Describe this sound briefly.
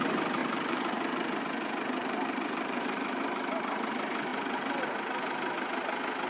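Fiat 550 tractor's three-cylinder diesel engine running at a steady idle with a knocking beat as the tractor creeps forward, growing gradually fainter.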